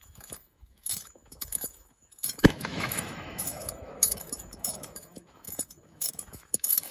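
Walking footsteps on gravel with metal spurs jingling at each step. About two and a half seconds in comes a single loud gunshot that echoes for about two seconds.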